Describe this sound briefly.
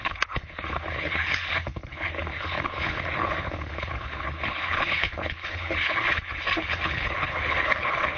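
Skis sliding over snow, with wind buffeting a ski-mounted camera's microphone.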